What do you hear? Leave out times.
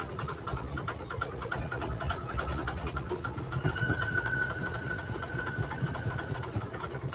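PFAFF computerized embroidery machine stitching out a design: a fast, even needle rattle.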